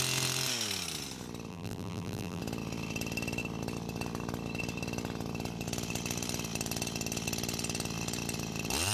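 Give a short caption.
Small petrol engine of a handheld pruning tool trimming a sculpted pine.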